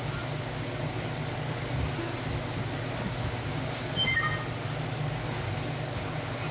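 Electric 1/10-scale 4wd RC buggies with 13.5-turn brushless motors racing on a carpet track: high motor whines rise and fall as the cars pass, over a steady low hum. A brief high chirp comes about four seconds in.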